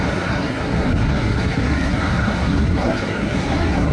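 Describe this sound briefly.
Jet airliner engines running at low taxi power: a steady, loud, low rumble.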